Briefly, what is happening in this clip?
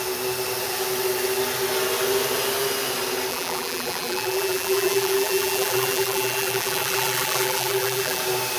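Hexacopter's six brushless motors and 12-inch propellers in flight, a steady buzzing drone that wavers in pitch as the throttle changes and grows louder as it comes closer.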